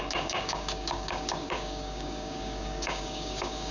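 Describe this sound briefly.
Kitchen knife chopping on a cutting board.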